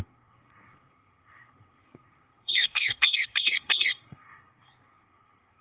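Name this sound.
parakeet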